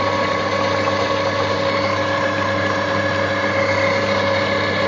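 Compact Cook Pro cooking robot's motor running at a steady speed on its self-cleaning program: a constant hum with a few fixed whining tones over it.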